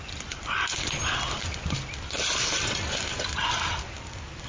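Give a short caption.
Eggshell crackling and rustling as the shells are peeled off boiled eggs, with small clicks.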